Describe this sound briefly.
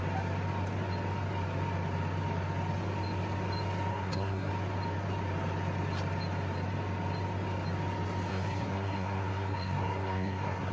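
Tractor engine running steadily under load as it pulls a disc harrow through soil: a loud, unbroken drone with a low hum.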